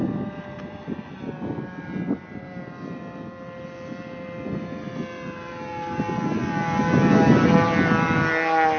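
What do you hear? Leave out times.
Radio-controlled Carl Goldberg Eaglet 50 model airplane's small .15 engine droning in flight. The sound fades as the plane flies off.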